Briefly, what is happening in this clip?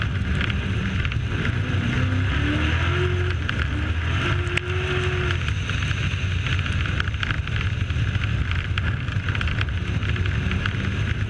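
Dirt-track race truck's engine running hard through laps, heard from an onboard camera over heavy wind and dirt noise.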